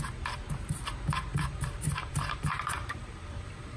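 A tight threaded cap over the speed dial on a pump's inverter housing being unscrewed by a gloved hand: a run of small clicks and scrapes that stops about three seconds in.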